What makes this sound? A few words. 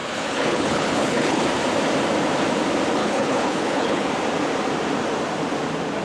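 wind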